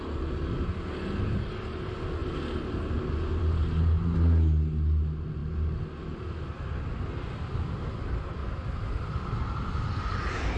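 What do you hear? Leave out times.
Yamaha Neo scooter's engine running on the road, steady for most of the stretch.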